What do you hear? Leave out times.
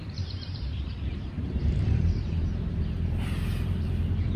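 Outdoor ambience.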